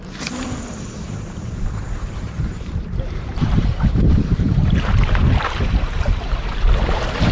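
Wind buffeting the microphone over water washing against jetty rocks, gusting louder in the second half. A thin, steady hiss runs for about two and a half seconds near the start.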